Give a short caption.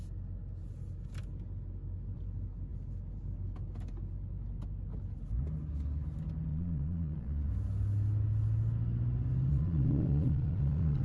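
Pickup truck engine heard from inside the cab, running steadily.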